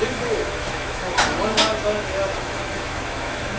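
Electric potter's wheel running with a steady low hum while clay is shaped on it, under faint background talk.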